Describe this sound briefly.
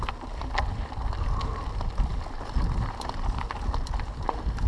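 Mountain bike riding on a dirt forest trail: tyres rolling over packed dirt and small stones, with a constant low rumble and scattered clicks and rattles from the bike.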